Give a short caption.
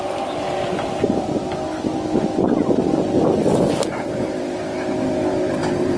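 A boat's engine running with a steady, even hum.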